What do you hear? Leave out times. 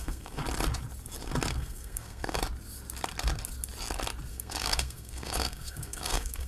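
Bare hands squeezing and crushing a block of gym chalk coated in pink powder.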